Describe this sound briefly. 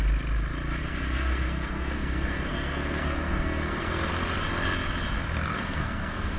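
Dirt bike engine running steadily as the bike is ridden along a rutted mud track, with a heavy low rumble and no big revs.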